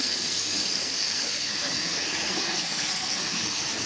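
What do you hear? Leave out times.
Petrol-engine portable horizontal band sawmill running steadily while its band blade cuts through a log, a constant engine noise under a loud high hiss.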